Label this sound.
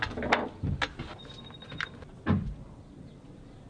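handling knocks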